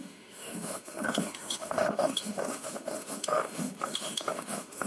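Stone roller (nora) scraping and knocking on a flat grinding stone (shil) while coriander leaves, chilli and salt are ground into a wet paste: irregular gritty strokes with small stone-on-stone knocks.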